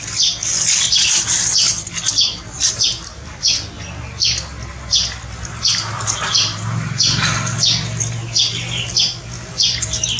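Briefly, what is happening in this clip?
Small birds chirping.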